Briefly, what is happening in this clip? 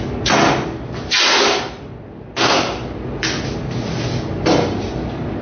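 Clear packing tape being pulled off its roll in several long rasping strips and pressed onto a cardboard box, with handling rustles and taps between.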